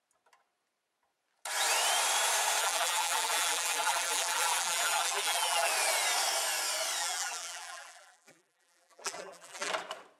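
Porter-Cable portable band saw cutting through a metal snowmobile handlebar tube held in a vise: the motor starts suddenly about one and a half seconds in with a rising whine, runs loud and steady for about five seconds, then winds down and fades. A few sharp knocks follow near the end.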